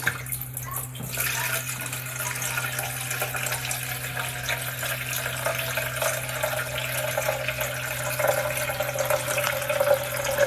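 Water running from a water purifier's tap into a coffee maker's plastic water tank, a steady stream filling it, with a faint tone rising slowly as it fills over a steady low hum.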